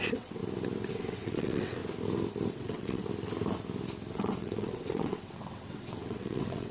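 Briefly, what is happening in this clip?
A bobcat purring quietly and steadily while it plays with a ceramic soup mug, with occasional soft knocks and scrapes of the mug against its paws and the rug.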